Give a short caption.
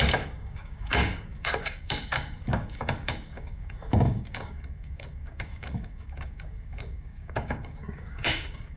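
Scattered clicks and knocks of a hand screwdriver driving self-tapping screws into a new plastic worm gear housing on a garage door opener, with the housing being handled, over a steady low hum.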